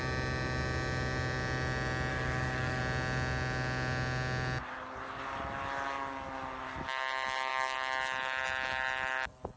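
Single-engine propeller plane's engine droning loudly and steadily, heard inside the cabin. About four and a half seconds in it turns fainter with its pitch sliding as the plane is heard out on the snow, then steady and louder again, and near the end it drops away to a quieter stretch with a few knocks.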